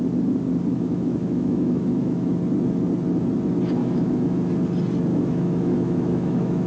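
Steady low electrical hum with several evenly spaced tones, holding level throughout, with a few faint brief noises from the room near the middle and end.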